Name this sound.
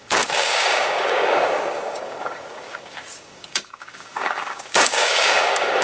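rifle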